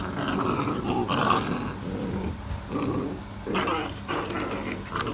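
XL American Bully puppies growling while they play-fight, a run of short rough growls that keep breaking off and starting again.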